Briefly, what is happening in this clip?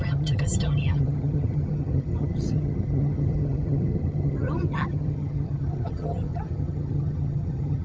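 Car cabin noise as the car pulls away from a stop.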